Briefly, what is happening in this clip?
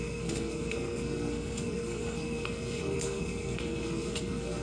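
Close-up mouth sounds of someone eating a toasted panini sandwich.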